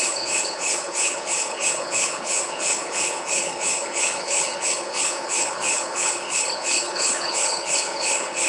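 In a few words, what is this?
cricket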